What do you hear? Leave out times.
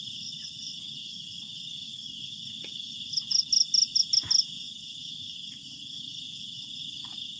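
Night insect chorus: a steady high-pitched buzz.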